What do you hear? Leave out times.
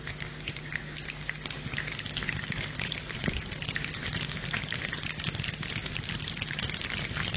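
A choir making the sound of rain with their fingers and palms: many small clicks and pats from many hands together. It starts as a light sprinkle and builds steadily into a loud, dense downpour.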